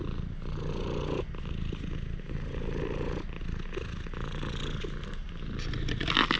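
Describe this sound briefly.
A cat purring steadily, a low pulsing rumble, as it is stroked.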